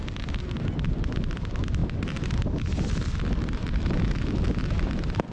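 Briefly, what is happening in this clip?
Fireworks going off close by: a steady hiss thick with fine crackling and scattered pops, like a ground fountain or crackling battery.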